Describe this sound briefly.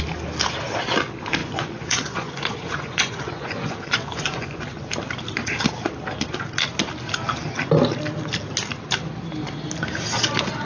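Close-up eating sounds: fingers mixing rice and curry on stainless steel plates, with chewing and many small clicks and taps.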